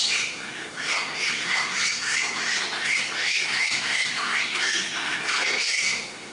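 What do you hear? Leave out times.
Young lovebirds chirping and squawking in short, shrill calls.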